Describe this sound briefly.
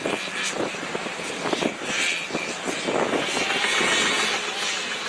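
Two-stroke chainsaw running and cutting into a tree stump.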